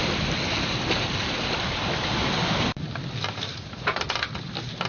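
Water and wind rushing past a Pearson 35 sailboat under sail, a steady noise. About three seconds in it cuts to a quieter stretch with scattered clicks and taps.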